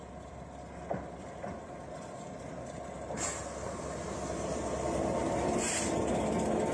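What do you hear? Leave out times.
A Class 67 diesel locomotive passing slowly with a train of Pullman coaches.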